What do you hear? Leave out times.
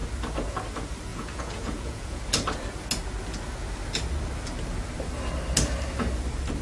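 Screwdriver turning the terminal screws of a UK 13 A mains plug: faint scattered ticks and clicks of metal on metal.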